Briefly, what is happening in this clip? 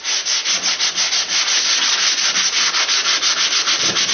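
Hand sanding block with 80-grit paper rubbed back and forth over a primed car fender in quick, steady strokes, cutting the guide coat and orange peel off the filler primer.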